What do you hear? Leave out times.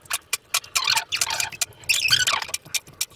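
Sped-up time-lapse workshop audio: high-pitched squeaky chatter of voices played fast, over rapid clicks and clinks as lifters and cam followers are pulled from an SDV6 cylinder head.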